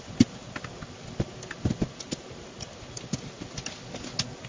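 Irregular small clicks and taps of a Phillips screwdriver working the starter-plate screws of a Tamiya .18 nitro engine, with light knocks as the metal engine is turned in the hands.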